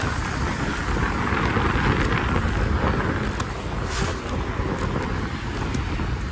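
Wind rushing over the microphone and tyre rumble from a scooter riding along a concrete footpath, steady throughout, with a few faint clicks.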